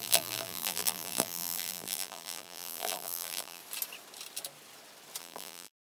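Scattered light clicks and small knocks of metal as a rebuilt Mitsubishi 4G63 engine is turned over by hand at the crank to line up its timing marks. The sound cuts off abruptly near the end.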